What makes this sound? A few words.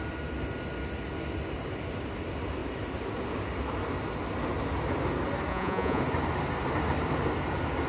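train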